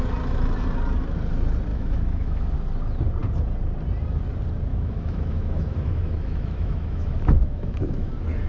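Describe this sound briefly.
Mahindra Thar 4x4 driving off-road.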